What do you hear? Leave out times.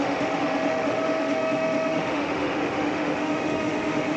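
XY OQ 7000A 300 mm table-napkin folding machine running steadily: a dense mechanical clatter under a whine of several held tones.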